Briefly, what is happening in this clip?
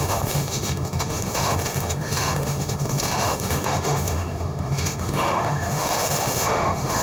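Dry sand-cement blocks crumbling in bare hands: gritty crunching and crackling as chunks break apart, with loose grit and powder pouring and being raked across a powdery floor.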